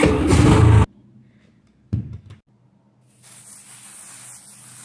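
Aerosol body spray hissing in one steady spray of about two and a half seconds, starting past the middle. Before it, a loud rumble cuts off abruptly about a second in, followed by a brief faint noise.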